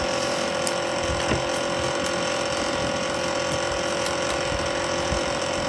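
Electric desk fan running with a steady, low hum, broken by a few faint taps.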